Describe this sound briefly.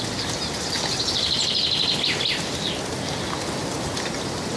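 Outdoor countryside ambience.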